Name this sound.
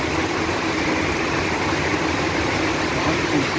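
rain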